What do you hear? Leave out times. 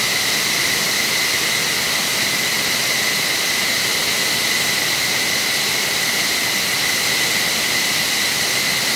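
F-15SG fighter's jet turbines running steadily on the ground: a loud, constant high whine over a dense rushing hiss.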